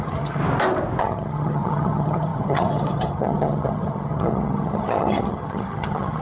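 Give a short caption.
Folding metal entry steps of a fifth-wheel trailer being folded up and stowed into the doorway: a series of separate clanks and knocks.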